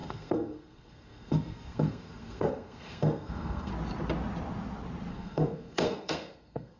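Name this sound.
metal tapping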